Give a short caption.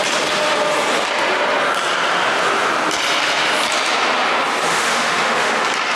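Ice hockey play on the rink: skates scraping and carving across the ice in a steady wash of noise, with a few sharp knocks of sticks and puck.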